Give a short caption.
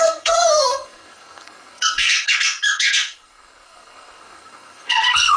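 African grey parrot calling in bursts with short pauses between.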